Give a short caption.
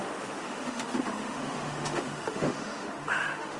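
UAZ Patriot SUV driving slowly over wet asphalt and pulling up, its engine running under a steady hiss.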